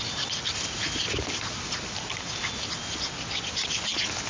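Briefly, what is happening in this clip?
A pug puppy playing in long grass.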